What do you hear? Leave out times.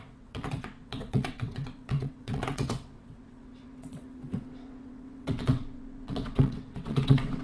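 Typing on a computer keyboard in short bursts of keystrokes with pauses between, over a faint steady hum.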